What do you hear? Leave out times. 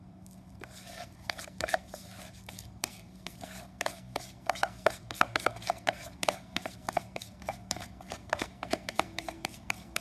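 A spoon scraping and clicking rapidly against a mixing bowl and paper muffin liners as batter is scooped and dropped into a muffin pan. It comes in three spells of quick clicks with short pauses between them, under a faint steady hum.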